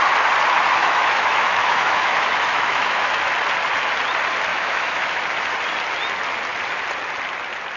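Audience applause, steady at first and fading out gradually over the last few seconds.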